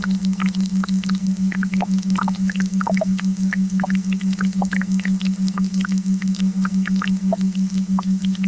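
Low hum tone of a binaural or monaural beat track, pulsing evenly about six times a second. Many short, scattered high blips and chirps sound over it.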